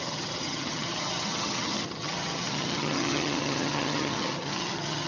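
Engines of several full-size demolition derby cars running loud and revving, their pitch rising and falling.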